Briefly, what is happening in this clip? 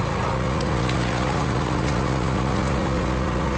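Small gas engine of a hydraulic log splitter running steadily, with a few knocks of wood being handled.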